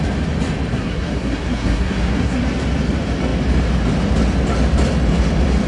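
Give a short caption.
Freight train of covered hopper cars rolling past: a steady rumble of steel wheels on rail with clickety-clack as the wheels cross the rail joints.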